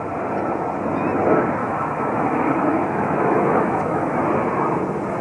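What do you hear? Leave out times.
Dash 8 twin-turboprop airliner on final approach with its landing gear down: a steady engine and propeller hum over a rushing noise, with a few faint steady tones.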